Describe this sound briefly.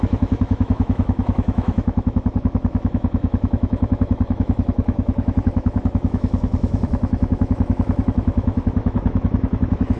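Dual-sport motorcycle engine running steadily under way, its firing pulses even and unbroken with little change in speed.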